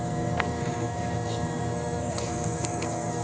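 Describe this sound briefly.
A steady hum made of several held tones, with a few light clicks.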